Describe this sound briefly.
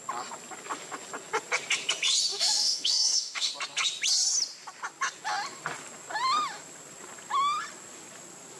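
Infant macaque crying.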